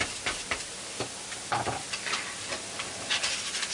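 A paintbrush dabbing and stroking matte gel medium onto the back of a paper magazine cutout: faint, irregular taps and a few short brush strokes.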